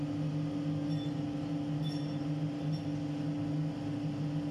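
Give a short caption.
Lathe running steadily, a constant machine hum with a low double tone.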